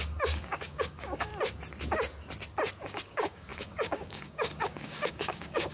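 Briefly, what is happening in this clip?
Four-day-old puppies suckling at their mother's teats.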